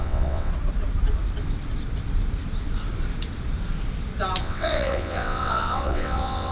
A group of old people in the chat, Traffic sound, in the Park